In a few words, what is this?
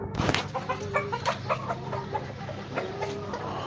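chicken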